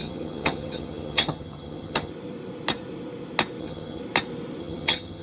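Hand hammer striking a red-hot half-inch square bar on an anvil at a steady pace, about eight blows, forging a short taper down to a point.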